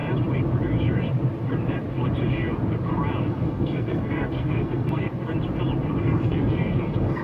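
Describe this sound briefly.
Steady low drone of a car driving, heard from inside the cabin, with indistinct speech going on over it.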